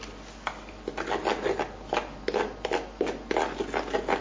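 Flour being rubbed by hand through a plastic hand sieve with a metal wire inside: a fast, uneven run of short scraping strokes, about three a second, starting about a second in.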